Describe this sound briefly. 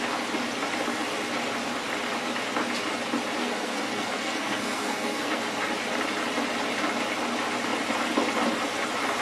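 Hot oil sizzling steadily in a small electric deep fryer as battered seafood fries, with a few short clicks of metal tongs against the fryer basket and plate.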